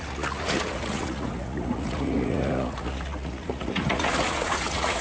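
Boat engine running with a steady low hum under water sloshing against the hull, with a few sharp splashes about half a second in. A louder rush of splashing near the end, as a hooked fish is brought up alongside the hull.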